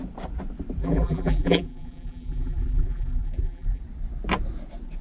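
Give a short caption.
Irregular clicks, knocks and light rattles of hands handling a car speaker, its cable connector and mounting screws while fitting it by hand.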